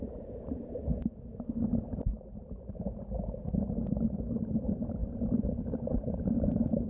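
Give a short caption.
River water rushing and gurgling around a swamped waterproof GoPro action camera, heard muffled and deep with the treble cut off.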